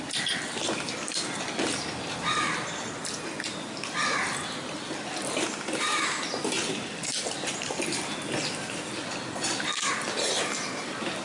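Eating by hand: fingers mixing rice and fish curry on a steel plate, with wet mouth smacks and chewing, a run of soft clicks and squelches. A few short calls sound in the background about two, four and six seconds in.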